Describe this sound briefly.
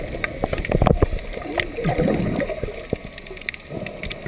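Muffled underwater water noise heard through a submerged camera's housing.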